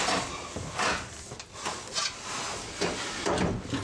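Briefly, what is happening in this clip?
A steering column being wrestled out of a car's stripped dash, giving repeated irregular knocks, clunks and rattles of metal and plastic.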